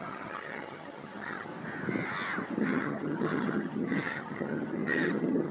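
Crows cawing, a series of short harsh caws about one every half second, over a low steady rush.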